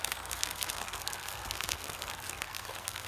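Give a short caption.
Rain falling on a plastic sheet and wet card, a steady dense crackle of many small drop impacts.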